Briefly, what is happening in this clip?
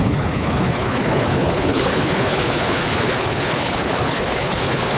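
Falcon 9 first stage's nine Merlin engines firing during ascent: a steady, even rush of rocket noise that holds without a break.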